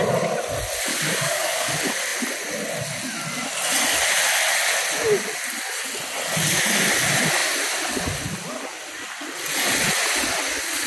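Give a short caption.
Lakeshore ambience: small waves splashing at the water's edge, with people talking in the background.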